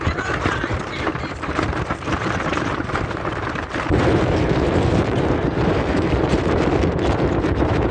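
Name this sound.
wind noise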